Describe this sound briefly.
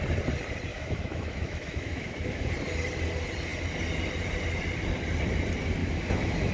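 A container freight train hauled by four diesel-electric locomotives goes past at speed.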